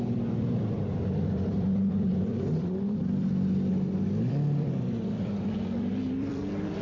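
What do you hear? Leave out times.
Lamborghini supercar engines idling and being revved in repeated short blips.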